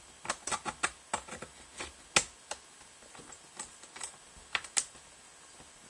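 Laptop keyboard being typed on: irregular clusters of key clicks, a few a second, with a couple of sharper taps midway and near the end.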